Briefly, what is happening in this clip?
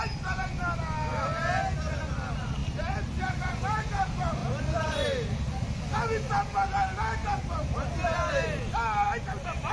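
Many motorcycle engines running together in a slow convoy, with a crowd of riders shouting over them.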